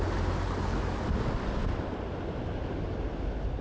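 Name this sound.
waves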